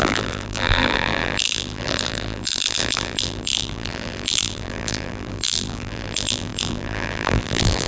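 Nickel-plated steel handcuffs being worked by hand: irregular runs of short metallic ratchet clicks as the cuff's swing arm is turned through the lock, with single clinks between them.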